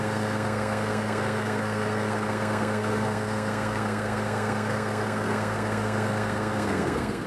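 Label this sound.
lawnmower engine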